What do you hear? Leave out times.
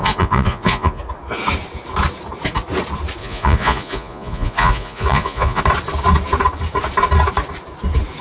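Hand tap in a T-handle tap wrench cutting threads into an aluminium plate.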